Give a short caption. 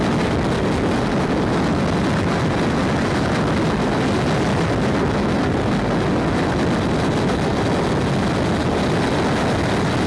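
Freefall wind rushing over a skydiving camera flyer's helmet camera, loud and steady.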